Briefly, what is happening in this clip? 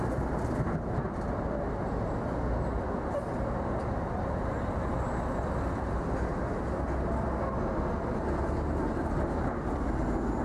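Steady, loud city street traffic noise: a dense rumble of engines and tyres from passing cars and trucks.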